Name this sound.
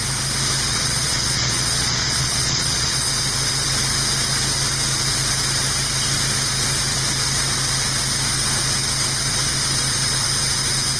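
insects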